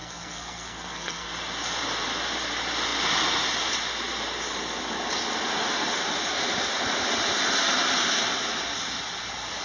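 Gentle surf washing onto a sandy beach, swelling louder twice as waves come in.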